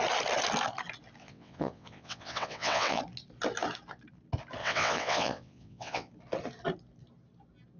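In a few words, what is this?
foil wrapper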